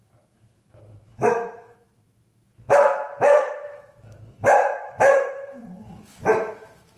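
A dog barking: six short, sharp barks, two of them in quick pairs. Near the end a lower, drawn-out dog vocalisation begins.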